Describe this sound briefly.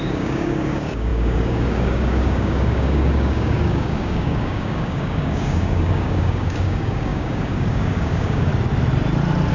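Road traffic: cars and trucks running past on a busy street.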